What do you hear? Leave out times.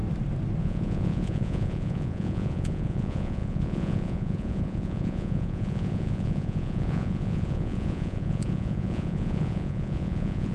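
Steady low rumble of a car's engine and tyres on a snow-covered road, heard from inside the moving car's cabin.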